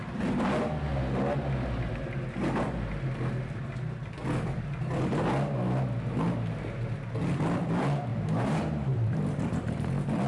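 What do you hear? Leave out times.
Ferrari 750 Monza's four-cylinder racing engine, loud, blipped repeatedly with sharp revs as the car pulls away.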